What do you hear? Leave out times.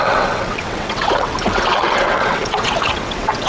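Water splashing in several short bursts as a hooked Saratoga thrashes at the surface close to the kayak, with a few light knocks in between.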